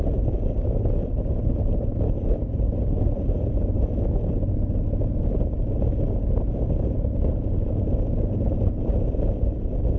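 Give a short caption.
Honda VTX1300C's V-twin engine running steadily as the motorcycle cruises, under a constant low roar of wind and road noise.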